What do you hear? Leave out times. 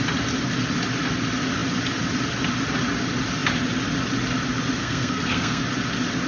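Mackerel frying in a covered wok, a steady sizzle with a few faint spatters, over a steady low mechanical hum.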